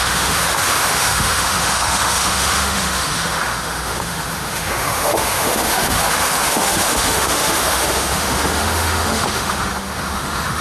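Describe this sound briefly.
A truck driving on a muddy gravel dirt road, heard from a microphone mounted low beside the front wheel. Steady wind noise on the microphone over tyre rumble and engine hum, with water splashing as the tyres go through puddles, and a few sharp knocks from stones.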